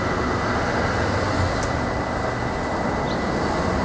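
Steady low traffic rumble of a street or transit station, with a thin steady high tone throughout.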